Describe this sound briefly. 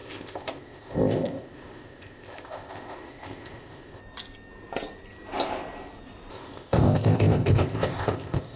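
Hands mixing raw chicken pieces into a wet green marinade paste in a glass bowl: soft squelching and wet smacks.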